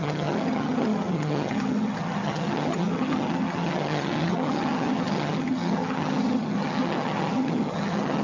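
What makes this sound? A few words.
car engines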